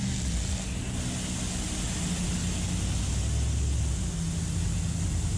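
Hose-end spray nozzle washing an HVAC condenser coil with foaming coil cleaner, a steady hiss of spraying water, over a steady low mechanical drone.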